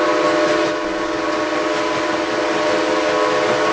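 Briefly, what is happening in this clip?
Six-chime steam locomotive whistle, the 'Central of Georgia' chime on Southern No. 4501, blowing a chord of several steady tones in a series of blasts.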